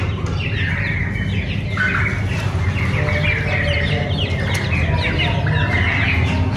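A flock of young fowl chicks peeping without pause, many short falling chirps overlapping.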